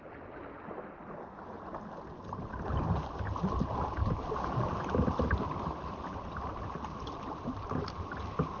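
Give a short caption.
Water splashing and sloshing around a sea kayak as it is paddled, uneven, with two longer, louder stretches of wash.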